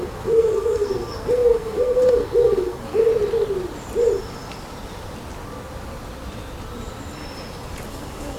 Soundscapes > Nature
Morning Sounds January
The sounds I often wake up to in January. This is a continuous and unedited clip from an unattended setup used to monitor the birds flying over or near my garden. Sounds that can be heard: Wing clap Woodpigeon Feral pigeon (rock dove/rock pigeon) Wind chimes Rain Clippy mic attached to a Zoom H1essential and left overnight.
wood-pigeon, wind-chimes, feral-pigeon, rain, wind, soundscape, woodpigeon, january, pigeon, Zoom-H1e